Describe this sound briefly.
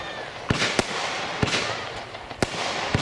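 Panda 'Rauchende Colts' firework battery (cake) firing.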